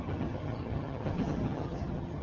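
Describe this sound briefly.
Nankai 2000 series electric train running along the line, heard from inside behind the driver's cab: a steady rumble of wheels on rail, broken by a few sharp clacks over rail joints.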